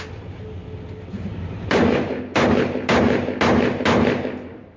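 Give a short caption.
Darra-made AK-pattern rifle fired one shot at a time.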